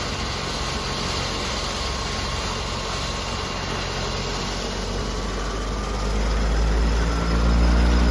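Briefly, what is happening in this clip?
Leonardo AW109SP helicopter running on the ground, its twin turbine engines whining over the turning rotor.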